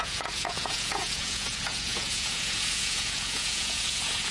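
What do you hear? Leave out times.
Fish frying in hot oil: a steady sizzle.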